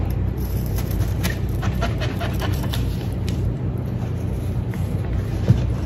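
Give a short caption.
Chef's knife cutting through a sweet onion and knocking lightly and irregularly on a plastic cutting board, over a steady low hum.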